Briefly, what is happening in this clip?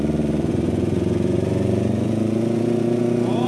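Kawasaki Ninja 250 FI's fuel-injected parallel-twin engine idling steadily.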